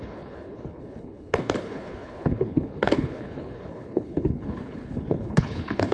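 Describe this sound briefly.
Fireworks going off.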